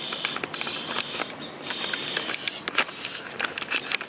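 Thin stream of motor oil trickling from a Corvette's drain hole into a plastic drain pan, with scattered small splashes and clicks. A high insect chirring comes and goes behind it.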